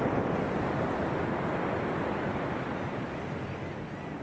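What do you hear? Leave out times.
Small waves breaking and washing up on the beach.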